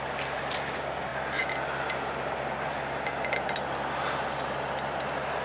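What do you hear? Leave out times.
Scattered sharp clicks and taps of hands working the heated wiper blade's wiring and plastic zip ties.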